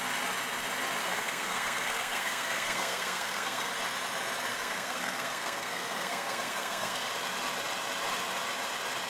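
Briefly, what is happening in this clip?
MAP-gas hand torch burning with a steady, even hiss.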